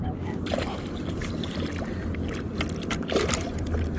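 Water sloshing and splashing beside a kayak as a hooked catfish thrashes at the surface, with scattered light clicks and knocks over a steady low rumble.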